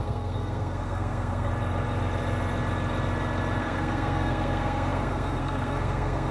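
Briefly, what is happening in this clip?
John Deere 8R 370 tractor's six-cylinder diesel engine idling steadily.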